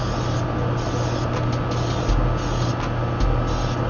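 Aerosol spray can of black removable coating hissing in a series of short bursts, laying down the first coat, over a steady low hum.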